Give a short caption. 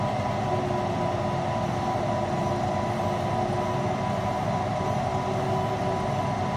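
CO2 laser engraver running an engraving job on two-tone plastic.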